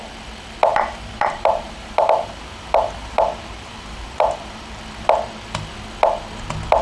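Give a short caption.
The Lichess move sound, a short wooden plop played for each chess move, in a fast run of about sixteen as a blitz opening is played quickly.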